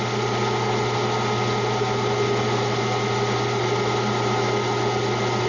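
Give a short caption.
Metal lathe running steadily at low spindle speed, about 70 RPM, set up for a threading pass. Its motor and gear train give a steady mechanical hum with several steady tones over it.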